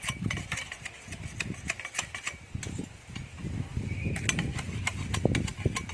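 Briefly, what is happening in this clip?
Kitchen knife scraping and cutting a fish as it is cleaned: long runs of rapid scraping strokes with a few short pauses, and low thuds of handling.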